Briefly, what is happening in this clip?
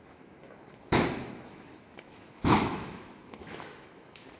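Diwali firecrackers going off: three loud, sharp bangs, each dying away in a short echoing tail, with smaller pops in between.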